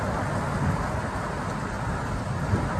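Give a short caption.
Heavy thunderstorm downpour.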